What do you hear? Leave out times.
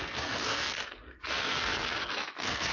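Thin plastic wrapping crinkling and rustling loudly as it is pulled and stripped off an air rifle.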